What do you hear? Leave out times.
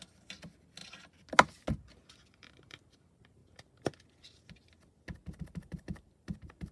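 Hard plastic clicks and taps from stamping with a MISTI stamping tool.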